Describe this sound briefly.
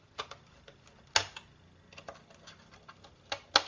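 A laptop's memory-compartment door being fitted back on and pressed into place by hand: scattered light clicks and taps.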